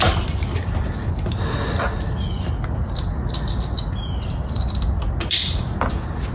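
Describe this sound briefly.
Scattered small clicks and handling noise of plastic wiring connectors and wires being plugged together and moved.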